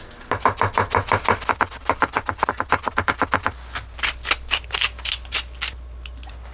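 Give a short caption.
Kitchen knife finely shredding cabbage on a wooden cutting board.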